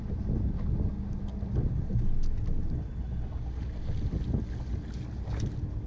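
Wind buffeting the microphone and water lapping at a bass boat's hull, under a low steady hum that shifts pitch about two seconds in. Near the end a few sharp ticks and splashes come as a hooked bass thrashes at the surface.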